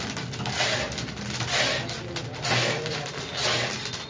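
Black chickpeas being dry-roasted in hot sand and stirred in a large kadha (roasting pan) with a long-handled scraper. It gives a rhythmic scraping and rustling stroke about once a second.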